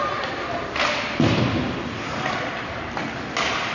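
Ice hockey play heard in an echoing rink: a sharp crack about a second in, a heavy low thud just after it, and another crack near the end, over spectators' chatter.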